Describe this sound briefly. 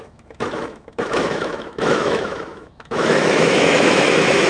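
Countertop blender pureeing red chimichurri sauce (olive oil, vinegar, roasted garlic, shallot, cilantro and spices). A few clicks come first.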